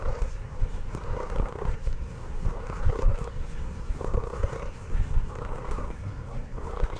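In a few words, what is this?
cat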